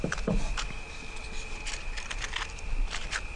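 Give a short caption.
Scattered light clicks, taps and short scrapes of small camping gear being handled, a dozen or so spread irregularly. Behind them, crickets trill steadily on one high note.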